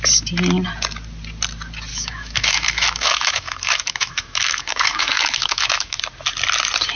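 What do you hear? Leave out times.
Small plastic zip-top bags of beads rustling and crinkling as they are picked up and sorted by hand, with many small clicks.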